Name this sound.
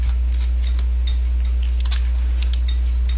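computer keyboard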